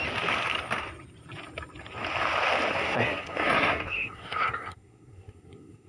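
Rustling and light clattering as a woven plastic basket full of wire-mesh cage rat traps is moved and handled, in two stretches that die away about four and a half seconds in.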